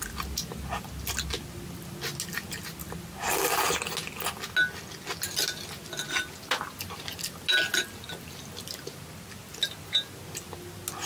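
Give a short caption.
Close-miked eating of thick bánh canh noodle soup.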